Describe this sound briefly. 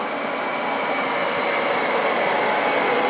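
Stadler FLIRT electric multiple unit pulling into a station.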